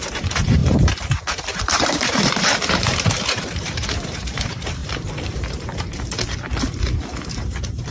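Deer hooves clicking and tapping on a concrete driveway as several deer walk about and come up close, with rustling, loudest from about one and a half to three seconds in.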